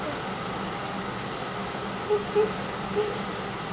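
Steady low room hum with a few brief, soft vocal sounds in the second half.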